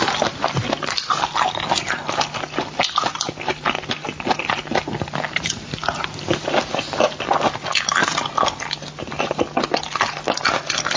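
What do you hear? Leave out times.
Close-miked eating of spicy stir-fried snails: wet sucking and chewing of the snail meat, with many quick irregular mouth clicks and smacks.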